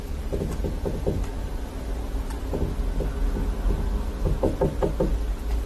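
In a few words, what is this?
knocking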